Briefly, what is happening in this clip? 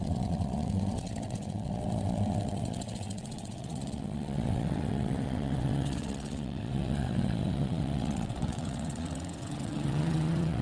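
A procession of classic cars driving slowly past one after another, engines running at low speed.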